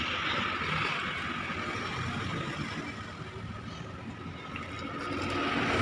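Steady background rumble and hiss with a faint steady high whine, dipping a little in the middle and swelling again near the end; no distinct clinks or knocks of tools.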